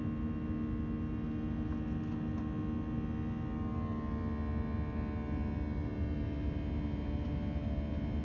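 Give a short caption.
Airbus A320 airliner's wing-mounted jet engine running at climb thrust just after takeoff, heard inside the cabin as a loud, steady rush with a droning hum of several steady tones.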